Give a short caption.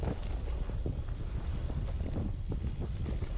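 Wind rumbling on the microphone of a mountain bike's handlebar camera during the ride, with frequent rattles and knocks from the bike on a rough track.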